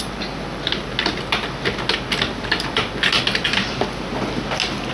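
Computer keyboard being typed on: a faint, irregular run of key clicks starting about a second in.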